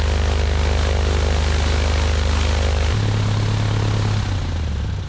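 Piper Cherokee 235's six-cylinder Lycoming O-540 engine and propeller running steadily during a ground run-up. The engine note changes about three seconds in, and the sound eases off a little near the end as power comes back.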